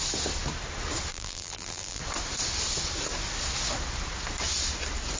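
Small cardboard battery box being handled and opened: cardboard rustling and scraping, with several sharp clicks and taps.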